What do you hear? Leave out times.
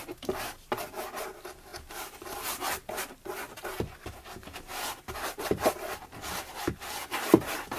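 Irregular hand-worked scraping and rubbing strokes on a hard surface, in short runs with brief pauses.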